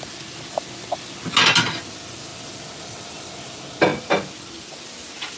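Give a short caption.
Steaks frying in a pan with a steady faint sizzle, and a few clinks and clatters of a utensil and cookware against the pan.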